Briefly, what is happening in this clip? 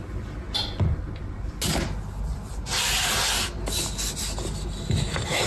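Wooden rolling pin rolling cookie dough out on a plastic board, a rubbing sound in several back-and-forth strokes.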